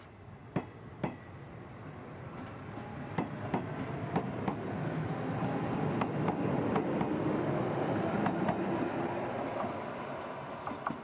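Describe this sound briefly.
Izuhakone Railway 7000 series electric train running past, its wheels clicking over the rail joints.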